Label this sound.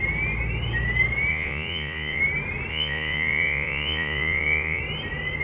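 siren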